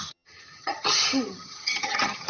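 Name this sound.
frying food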